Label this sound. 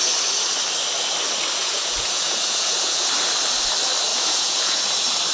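insects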